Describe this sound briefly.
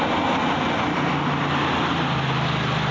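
BMW 540i (E34) 4.0-litre V8 engine driven hard. Its note holds steady and steps in pitch as it changes speed and gear, with road and tyre noise underneath.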